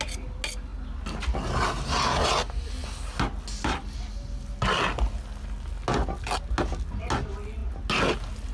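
A utensil stirring thick, sticky biko in a large pan, scraping through the rice and knocking against the pan in irregular strokes about a second apart. The rice, cooked in coconut milk and brown sugar, sizzles faintly underneath.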